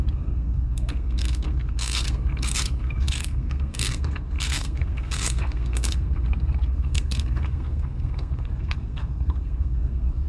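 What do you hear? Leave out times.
Hand screwdriver backing Phillips screws out of a plastic scooter tiller console, with small parts handled.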